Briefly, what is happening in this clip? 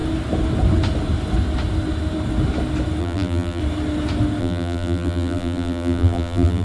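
Osaka Monorail 1000-series train with field chopper control running at steady speed, heard inside the car: its rubber-tyred bogies rumble on the guideway beam under a steady motor hum, with a few light clicks.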